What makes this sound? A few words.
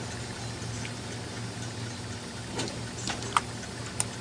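clicks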